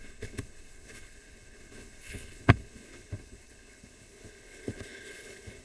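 Scattered small clicks and low knocks at a computer desk, with one sharper click a little under three seconds in, over a faint room hum.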